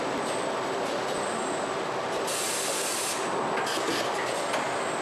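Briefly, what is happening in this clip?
Robotic welding cell on a car body assembly line: steady loud machine clatter.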